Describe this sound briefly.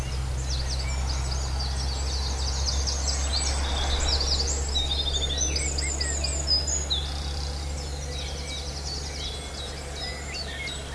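Songbirds chirping and singing, many short calls and trills overlapping.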